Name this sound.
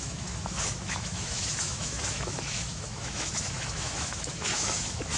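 rustling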